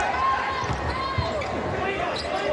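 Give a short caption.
Basketball dribbled on a hardwood court and sneakers squeaking as players move, over the steady noise of the arena crowd.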